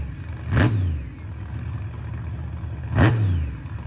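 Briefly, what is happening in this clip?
Monster truck engine revving hard and dropping back again and again.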